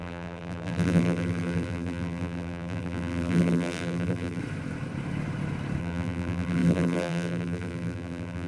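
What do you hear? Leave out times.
Kawasaki Z1's 903 cc air-cooled inline-four idling.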